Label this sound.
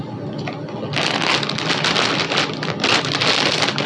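packaging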